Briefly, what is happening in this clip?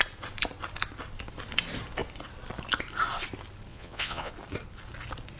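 Close-miked eating of soft durian flesh: biting into the pods and chewing, heard as many short, irregular mouth clicks.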